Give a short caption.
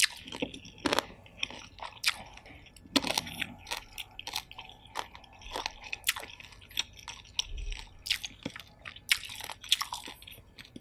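Close-miked chewing and biting of steamed lobster meat.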